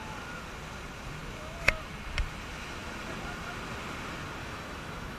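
Steady rush of surf and wind on the beach, with faint distant shouts and voices. A little over one and a half seconds in there is a sharp knock, the loudest sound, and a weaker one about half a second later.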